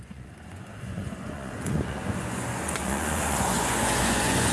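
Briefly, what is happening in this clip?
Road traffic passing on a rain-wet street.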